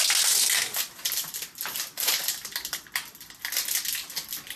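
Chocolate bar wrapper being crinkled and pulled at by hand as a child struggles to open it. The crackling is loudest in the first second, then continues as fainter, scattered crinkles.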